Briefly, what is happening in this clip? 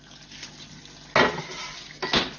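Curry simmering faintly in a pan on the stove over a steady low hum.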